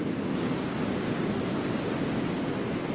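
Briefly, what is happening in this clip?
Gulf surf breaking on the beach, a steady wash of wave noise.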